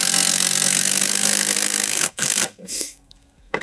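Cordless power driver running steadily for about three seconds as it sinks a lag screw through a solar roof-mount base (Unirac FlashLoc) into wood, then stopping, followed by one or two brief trigger blips as the fastener is snugged tight.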